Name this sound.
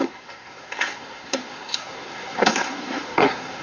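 cordless drill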